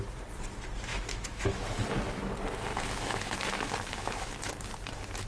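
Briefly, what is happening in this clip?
Crushed dyed gym chalk powder being scooped up, squeezed in both hands and crumbled back onto the pile.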